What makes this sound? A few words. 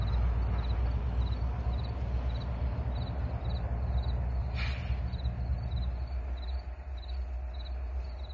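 diesel locomotive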